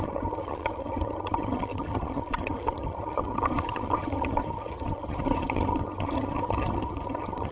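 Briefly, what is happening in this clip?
Mountain bike riding over a dirt trail, heard from the bike: steady whirring of the tyres and drivetrain with scattered clicks and rattles.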